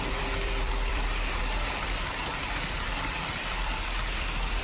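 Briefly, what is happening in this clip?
N-gauge model train (KATO E001 Shiki-shima) running on layout track: a steady hissing rattle of small wheels and motor.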